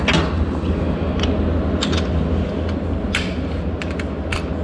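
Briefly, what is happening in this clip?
Scattered metallic clicks and clatter of hand tools as a socket extension is fitted back onto a wrench, over a steady low hum.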